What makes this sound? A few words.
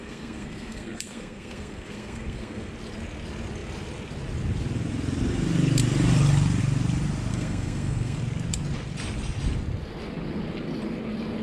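motorcycle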